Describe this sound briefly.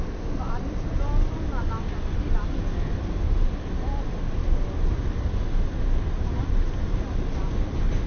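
Inside an R179 subway car in motion between stations: a loud, steady rumble of wheels on rails and running gear, with faint brief squeals now and then.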